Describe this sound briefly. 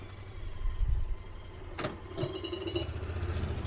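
Side-by-side utility vehicle's engine running on a rough trail.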